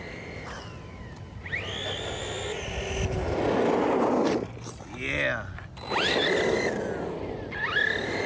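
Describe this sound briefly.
Redcat Kaiju RC monster truck's brushless electric motor whining up and down in pitch through repeated bursts of throttle as the truck drifts on wet asphalt.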